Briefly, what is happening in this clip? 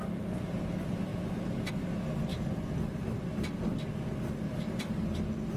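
Diesel engine of a 1948 GE 25-ton locomotive running steadily as the locomotive rolls slowly over rough, overgrown track, heard from inside the cab. Scattered clicks and rattles from the wheels and cab sound above the engine's drone.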